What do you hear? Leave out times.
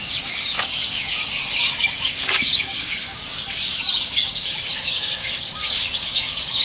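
Many small birds chirping busily and without pause, with a few short knocks here and there.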